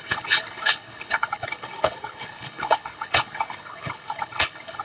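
Plastic clicks and ticks of an Asus A43S laptop keyboard being pried out, its retaining latches pushed back with a thin tool; three sharper clicks stand out, about two, three and a half and four and a half seconds in.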